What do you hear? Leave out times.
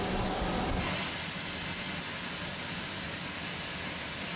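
GWR Castle Class steam locomotive pulling away with its train: a steady hiss of steam and running noise.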